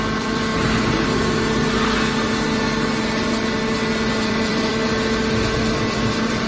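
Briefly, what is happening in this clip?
Hydraulic scrap-metal baler's electric motor and pump unit running steadily: an even machine hum with a constant low tone.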